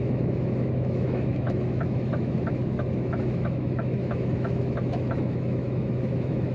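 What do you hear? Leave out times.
Inside a truck cab at highway speed: a steady low engine drone over road and wind noise.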